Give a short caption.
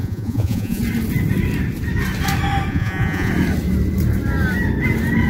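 Chickens clucking and a rooster crowing, faint, over a low steady rumble.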